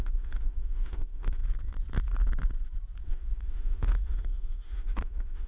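Heavy wind buffeting and irregular knocks on an arm-strapped GoPro as the rider is thrown about on a bucking mechanical bull.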